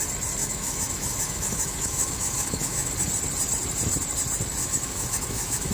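Engine idling with the serpentine drive belt squealing steadily, a high thin squeak over the engine. The squeal comes from the belt slipping on its pulleys, which the owner puts down to a cheaper belt that hardened in cold weather.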